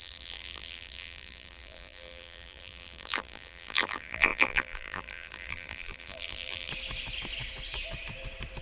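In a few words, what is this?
songbird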